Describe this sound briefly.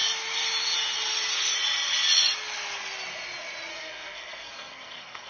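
Electric handheld stone cutter grinding through marble with a harsh, high hiss over a steady motor whine.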